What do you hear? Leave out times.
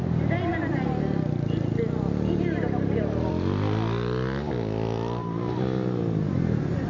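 Honda Grom's small single-cylinder four-stroke engine revving up and down again and again as the bike accelerates and brakes between tight cone turns.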